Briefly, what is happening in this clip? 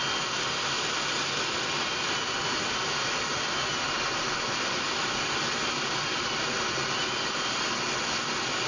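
Steady noise of a MiG-29's twin Klimov RD-33 turbofans and the airflow over the canopy, heard inside the cockpit in flight.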